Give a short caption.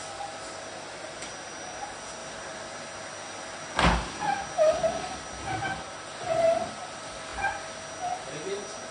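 Canister vacuum cleaner motor running steadily, blowing air out through its hose.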